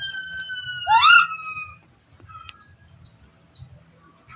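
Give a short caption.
Baby macaque monkey giving high, whistle-like coo calls.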